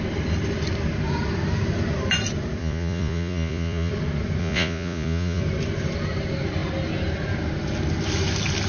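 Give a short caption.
Food frying in a pan while a spoon stirs it, with scattered sharp clicks of the spoon against the pan over a steady low hum.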